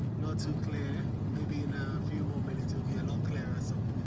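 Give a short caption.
Steady airliner cabin noise: the low rumble of the engines and airflow, heard from a window seat inside the cabin.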